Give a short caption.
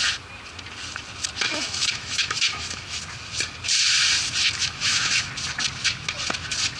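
Tennis shoes scuffing and sliding on a red clay-type court, three short scrapes among scattered sharp clicks of tennis balls being struck and bouncing.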